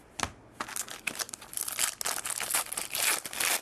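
A trading card pack's wrapper being torn open and crinkled in the hands: a single sharp click about half a second in, then dense crackling from about a second in.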